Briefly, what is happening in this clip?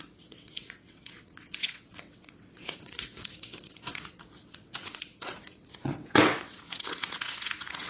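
A thin clear plastic bag crinkling as hands handle it and work it open to get small plastic toy pieces out.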